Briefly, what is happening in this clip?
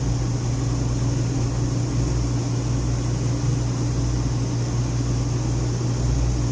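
Steady low hiss with a constant low hum from a steamer on the stove.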